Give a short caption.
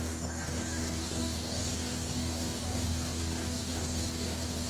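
Cessna 172's piston engine and propeller running steadily in flight, heard from inside the cockpit as a loud, even drone with a constant rushing hiss over it.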